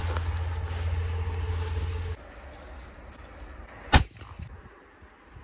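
A steady low rumble that cuts off suddenly about two seconds in, then a single sharp gunshot about three and a half seconds in, with a short echo after it.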